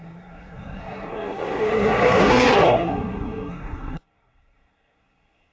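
Dodge Charger SRT Hellcat's supercharged 6.2-litre V8 accelerating past, its engine note rising in pitch and growing louder to a peak about two seconds in, then fading. The sound cuts off abruptly about four seconds in.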